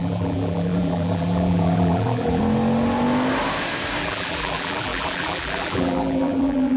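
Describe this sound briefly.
Turbocharged 5.3-litre V8 under load on a chassis dyno, its revs climbing slowly with a turbo whine rising in pitch: slow to build boost.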